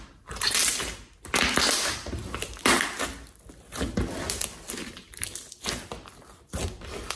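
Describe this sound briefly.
A large, thick slime being squeezed, folded and pressed by hand, making sticky crackles and pops.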